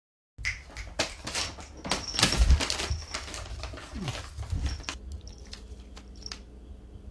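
Kitten pawing at and pouncing on a crumpled sheet of paper on a wooden floor: rapid paper crinkling and scratching clicks, busiest in the first few seconds, then thinning to a few scattered crinkles.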